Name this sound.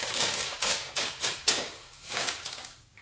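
newspaper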